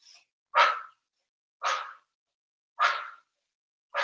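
A woman's short, forceful exhalations through the mouth, a sharp "ch" breathed three times about a second apart. It is the percussive breath that paces the single leg stretch in Pilates.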